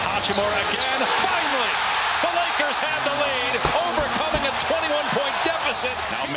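Arena sound of an NBA game in play: a basketball bouncing on the hardwood court over a steady crowd murmur, with many voices and scattered short knocks.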